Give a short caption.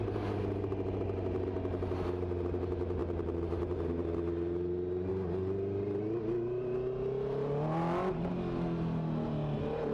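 Honda CB650R's inline-four through an SC Project-style full aftermarket exhaust, heard from the rider's seat. It runs steadily at low speed.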